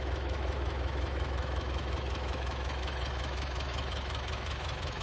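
International 785 tractor's four-cylinder diesel engine idling steadily, with an even low pulse.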